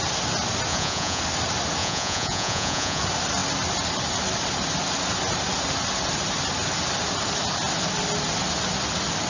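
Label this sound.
waterfall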